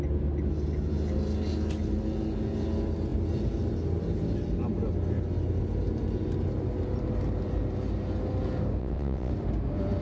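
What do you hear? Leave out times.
Car cabin noise while driving on a smooth asphalt highway.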